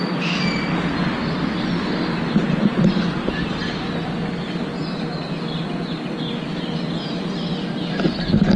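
Steady outdoor background noise with a few faint high chirps. About seven and a half seconds in comes a burst of loud low thumps and rumble.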